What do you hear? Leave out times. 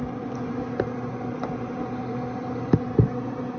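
Pit Boss pellet smoker starting up: its fan and auger motor hum steadily in several even tones, with a few knocks and clicks along the way.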